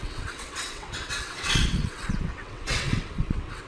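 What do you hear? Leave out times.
Outdoor background noise of irregular low rumbles, with a handful of sharp clicks scattered through it.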